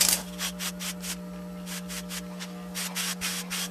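Quick, repeated strokes of a wave brush's stiff bristles rasping over short waved hair, several strokes a second and faint, with a steady low hum underneath.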